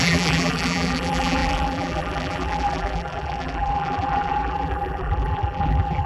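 ATR 72 twin-turboprop airliner on final approach, its engine and propeller noise fading as it flies away after passing overhead, with a steady high whine held throughout.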